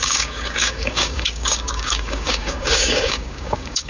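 A person biting and chewing slices of raw, unripe green mango, the firm flesh giving crisp, wet crunches about twice a second close to the microphone.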